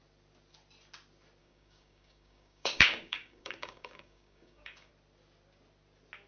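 Pool break shot in 9-ball: a loud crack about three seconds in as the cue ball smashes into the racked balls, followed by about a second of balls clacking against each other and the cushions, then a couple of lone clicks as they roll apart.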